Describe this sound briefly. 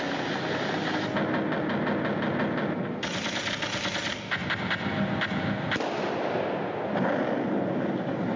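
Simulated machine-gun fire during a radio-controlled scale-tank battle: rapid rattling in long bursts over a steady rumble.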